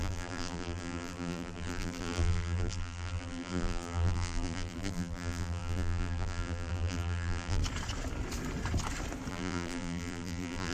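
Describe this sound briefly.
Mountain bike ridden over rocky dirt singletrack: a steady low rumble of tyres on dirt and stones, with frequent clicks, knocks and rattles from the bike jolting over rocks.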